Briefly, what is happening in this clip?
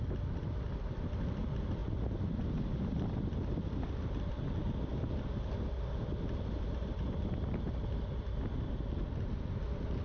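Steady low wind rumble across the microphone, with road noise from a moving bicycle.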